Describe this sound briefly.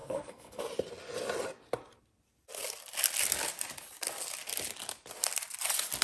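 A cardboard gift box handled with a few light knocks as its lid comes off.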